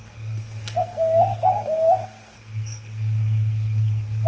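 Wild birds calling: a low-pitched phrase of about four notes about half a second in, repeated near the end, with faint short high chirps. A steady low hum runs underneath.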